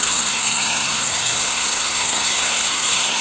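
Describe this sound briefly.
Angle grinder motor running without load, its speed set by an AC dimmer.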